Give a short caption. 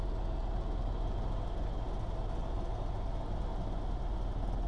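Eurocopter EC130 helicopter in cruising flight, heard from inside the cabin: the steady, loud drone of its turboshaft engine and rotors, a deep rumble under a constant whine.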